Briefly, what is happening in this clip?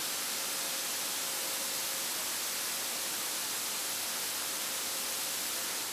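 ITEC industrial cabinet washer running a wash cycle: water jets spraying wire racks inside, a steady hiss over a faint machine hum.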